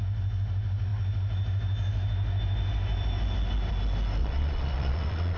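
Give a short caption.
EMD WDP4D diesel locomotive passing close at low speed as it pulls into a station, its two-stroke engine giving a steady deep drone over the noise of wheels on rail.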